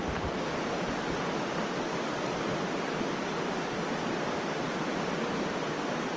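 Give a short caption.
Steady rushing of a shallow river running over rocks and riffles.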